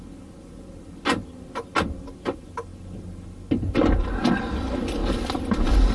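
Heard from inside a car: several sharp clicks, then, about three and a half seconds in, the driver's door opens and a person climbs into the seat, with clothing rustling and knocks against the car.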